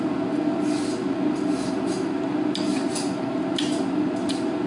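Steady low room hum, with two short sharp clicks about a second apart near the middle.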